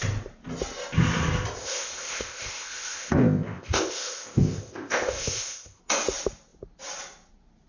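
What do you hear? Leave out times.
Metal drywall tools scraping and knocking while working joint compound: short separate scrapes.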